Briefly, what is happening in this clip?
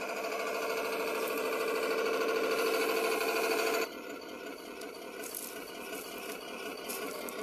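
1:16 RC King Tiger tank with metal tracks and metal gearbox driving over forest ground: a steady mechanical running sound, with the model's onboard sound unit playing simulated engine noise that steps up and down in level as it drives and stops.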